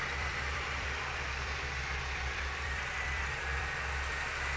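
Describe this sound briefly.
Fiat-Hitachi 200.3 crawler excavator's diesel engine running steadily as the machine digs and swings.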